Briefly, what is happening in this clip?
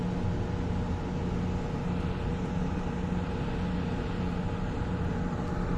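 Light rail train running: a steady hum with a constant low drone under an even rush of noise, holding the same pitch throughout.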